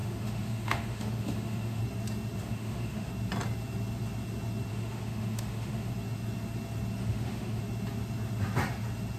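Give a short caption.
Steady hum of a kitchen range hood fan, with occasional sharp clicks and scrapes of a metal cooking utensil against a wok as stir-fried noodles are tossed.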